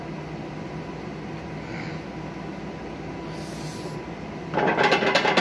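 Steady droning hum of the gym's air handling, with a couple of faint hissing breaths, broken about four and a half seconds in by a loud rasping, rattling burst lasting about a second.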